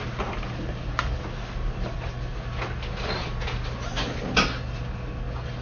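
Scattered clicks and light clatter of equipment being handled around a hospital bed, over a steady low hum. One sharp clack comes a little past two-thirds of the way through.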